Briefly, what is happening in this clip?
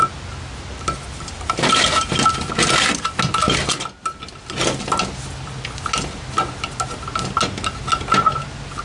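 Small metal clinks, taps and scrapes as a screwdriver turns a brass main jet into the float bowl of a Rochester Monojet one-barrel carburetor, with the casting handled on a sheet-metal workbench.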